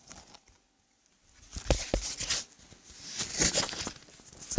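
Handling noise as the camera is picked up and moved: rustling, with a few sharp knocks, two close together about two seconds in and the loudest just before the end.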